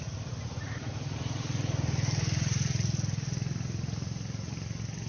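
A passing motor vehicle's engine running with a low pulsing rumble and a hiss, growing louder to a peak a little past the middle and then fading.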